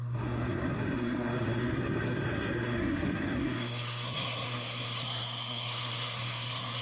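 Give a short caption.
Wood lathe running with a steady motor hum while a bit bores into a spinning wooden blank.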